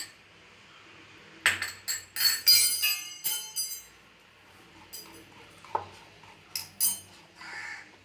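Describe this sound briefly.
Wire whisk beating batter in a glass bowl.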